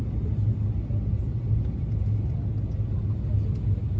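Steady low rumble inside the cabin of an Airbus A350-900 in flight on approach: engine and airflow noise heard from a window seat.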